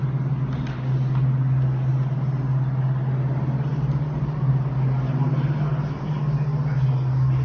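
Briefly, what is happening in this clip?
A loud, steady low drone that holds one pitch without a break, with a few faint clicks over it.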